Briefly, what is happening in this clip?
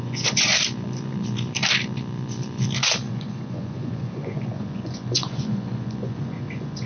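Bible pages being turned: a handful of short paper rustles.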